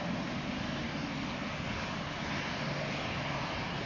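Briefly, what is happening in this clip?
Boeing 757-200's twin jet engines climbing away after takeoff: a steady broad jet noise that swells and eases slightly as the airliner recedes.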